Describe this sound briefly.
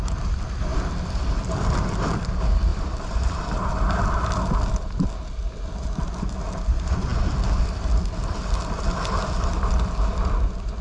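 Snowboard sliding and scraping over packed snow, with wind rumbling steadily on the body-worn camera's microphone; the scraping swells and fades with each turn.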